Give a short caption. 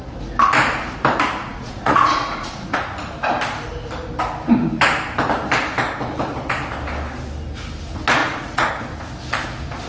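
Table tennis ball clicking off bats and bouncing on a wooden board table, first in short rallies with pauses.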